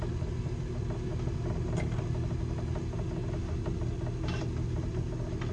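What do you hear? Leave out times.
Rikon mini wood lathe running with a steady motor hum while a turning tool cuts the spinning pine blank, the cuts heard as hissing.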